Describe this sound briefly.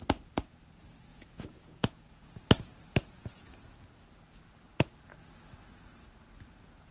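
Pen writing by hand on paper: a string of about fifteen sharp, irregular clicks and taps as the pen tip meets the page, over a faint room hush.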